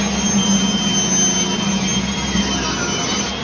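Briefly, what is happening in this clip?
Table saw running steadily while plywood strips are ripped through the blade.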